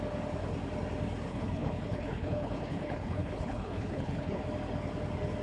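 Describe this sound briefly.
An old carbureted car engine running together with a 1920 TUEC central vacuum, whose single impeller draws the engine's exhaust out through a hose. The two make a steady mechanical drone with a constant tone.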